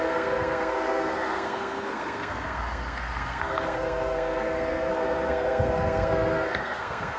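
Multi-note air horn of an approaching BNSF freight locomotive, not yet in sight: a long blast that ends a little under one and a half seconds in, then after a pause a second long blast of about three seconds. A low rumble and a steady hiss lie underneath.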